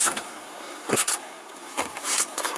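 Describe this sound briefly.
Scattered clicks, light knocks and short rustles of tools and test leads being handled on a workbench, with no steady source.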